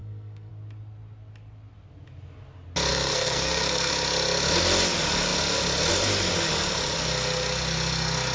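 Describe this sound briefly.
Small 25cc four-stroke engine running, steady with a couple of brief rises in level.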